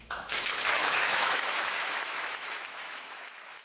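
Concert-hall audience applause breaking out just after the orchestra's final chord dies away, then gradually fading out.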